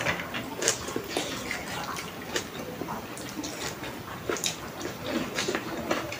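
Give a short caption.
Close-miked eating sounds: a person chewing a mouthful of rice and meat, with irregular wet mouth clicks and lip smacks.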